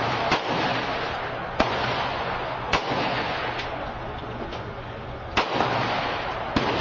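Serbian-made Tokarev semi-automatic pistol firing 7.62x25 mm rounds: about six sharp shots at uneven intervals, two close together at the start, then single shots every second or so.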